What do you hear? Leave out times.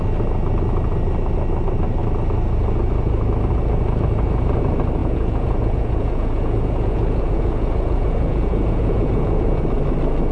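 Airbus EC135 twin-engine helicopter heard from inside the cockpit during a slow descending approach to land: a steady rotor and engine rumble with a faint, steady high-pitched whine.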